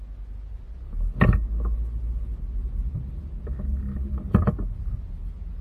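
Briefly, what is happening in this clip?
Low, steady rumble of a car creeping forward in traffic, heard from inside the cabin.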